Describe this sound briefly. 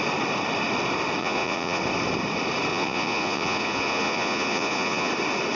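Steady rushing of water pouring out below a dam, churning through the concrete outflow channel and down stepped concrete channels, one unbroken roar.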